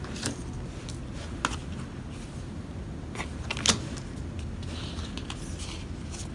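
Photo cards being handled and laid down on a tabletop: a few faint, light taps and clicks, the sharpest about three and a half seconds in, with soft sliding and rustling of card.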